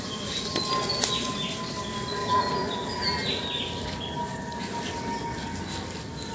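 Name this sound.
animal calls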